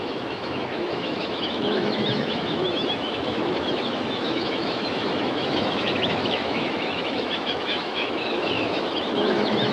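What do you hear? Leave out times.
Outdoor ambience: a steady hiss with faint chirping of small birds, slowly getting louder.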